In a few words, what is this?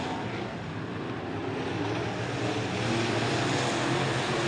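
race car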